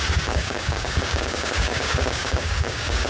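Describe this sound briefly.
Fireworks display: a dense, continuous barrage of rapid, overlapping bangs and crackles over a deep rumble of booms.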